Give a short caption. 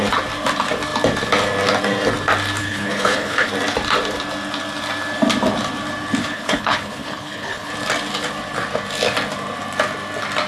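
Solo Star 4 horizontal slow juicer running with a steady low motor hum while carrot pieces are pushed down its chute with a plunger, the slow auger crunching and cracking them at irregular moments.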